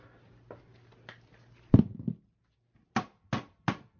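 Tapping on the back of a Dell Inspiron 660s's metal I/O shield to knock the stuck motherboard free. There is one loud knock about two seconds in, then four sharp taps in quick succession near the end.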